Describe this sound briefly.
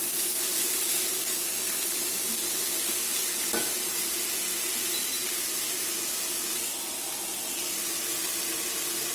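Chicken intestines stir-frying in a metal pan.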